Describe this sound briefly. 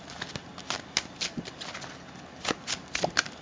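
A tarot deck being shuffled and cut by hand: a long run of irregular crisp clicks and snaps of cards against each other, coming in denser clusters at times.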